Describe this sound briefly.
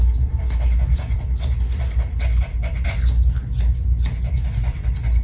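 Grooming scissors snipping through a dog's coat in quick, irregular cuts, over a low steady hum.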